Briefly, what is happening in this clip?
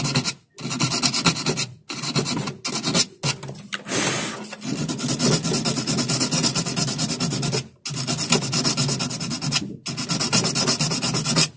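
Sandpaper (100 grit) rubbed by hand over the metal spade terminals of a 12 V 7 Ah sealed lead-acid battery, in long strokes broken by short pauses. This roughens the terminals so that solder will take.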